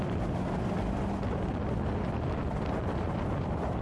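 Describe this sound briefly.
Steady, heavy wind noise on the microphone of a moving BMW Z4 M40i. The car's turbocharged inline-six engine runs faintly underneath as a low steady tone.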